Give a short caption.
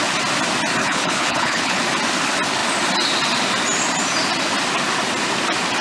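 Small woodland stream running over rocks: a steady, even rush of water.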